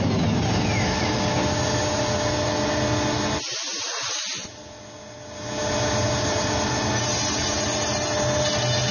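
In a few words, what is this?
CNC router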